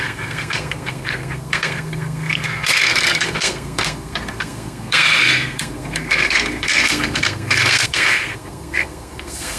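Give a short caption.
Small magnetic balls clicking and clacking as they snap together and are pulled apart by hand, in quick irregular clicks.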